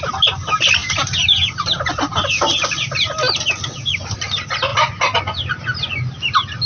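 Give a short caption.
A flock of young Indonesian native chickens (ayam kampung) clucking and chirping with many short calls.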